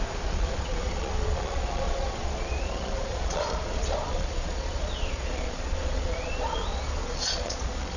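A teaspoon clinks once, sharply, against a glaze pot near the end as it is dipped for more glaze. Before that there are a few faint high chirps, some rising and one falling, over a low steady hum.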